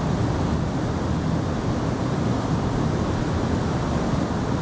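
Steady rushing of river water, a dense, even noise that is heaviest in the low end.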